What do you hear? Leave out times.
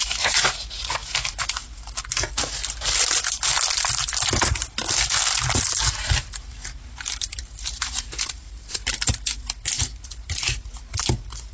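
Clear plastic sleeves and cellophane-wrapped stationery packs crinkling and rustling as hands sort and stack them, with light taps and clicks as packs are set down.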